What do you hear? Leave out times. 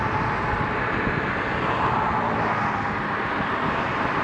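Steady road traffic noise, cars and trucks passing continuously as an even wash of tyre and engine sound.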